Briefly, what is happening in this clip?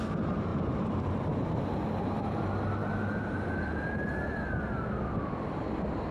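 An emergency vehicle's siren wailing.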